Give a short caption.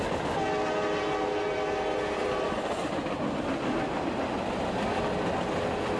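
Norfolk Southern diesel freight train passing close by, sounding its air horn.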